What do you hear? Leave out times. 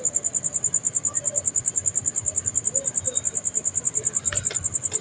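A steady, high-pitched chirping that pulses rapidly and evenly.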